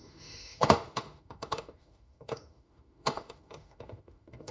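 Scattered small plastic clicks and taps from a screwdriver and handled parts while the circuit board's screws are removed from a Big Mouth Billy Bass singing fish. Two louder clicks come about a second in and a little past three seconds.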